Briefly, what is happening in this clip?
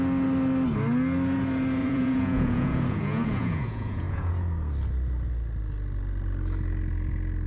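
Ski-Doo Freeride 850 Turbo snowmobile's two-stroke engine revving up and down again and again as the throttle is worked while pushing through deep, heavy snow.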